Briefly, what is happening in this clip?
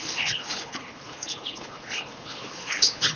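Metal-tipped scoring stylus drawn along the grooves of a plastic scoring board through cardstock, making faint, short scratches and small ticks as each score line is pressed in.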